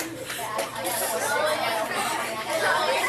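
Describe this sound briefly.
A roomful of children chattering, many voices talking over one another with no one voice standing out.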